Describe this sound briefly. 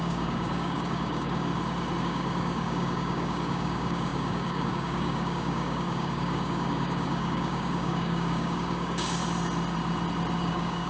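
Caterpillar 3116 six-cylinder diesel engine of a 1995 Chevrolet Kodiak truck idling steadily.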